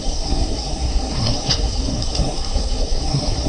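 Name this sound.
computer keyboard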